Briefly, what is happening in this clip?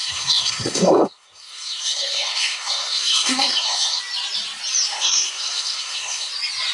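Many small birds chirping.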